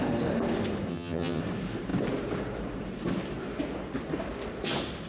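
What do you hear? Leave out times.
Footsteps scuffing and crunching over a debris-strewn floor, with irregular knocks and thumps.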